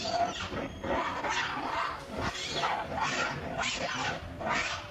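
Macaque monkeys giving repeated short, noisy calls, about one to two a second.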